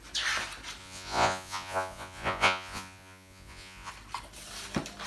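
Pages of a hardback picture book being handled and turned: a series of short papery swishes and sharp taps.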